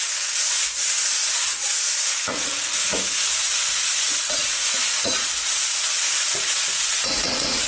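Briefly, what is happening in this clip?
Pre-cooked boiled rice frying in hot oil in a wok, a steady sizzling hiss. A metal ladle scrapes and knocks against the wok now and then as the rice is broken up and spread out.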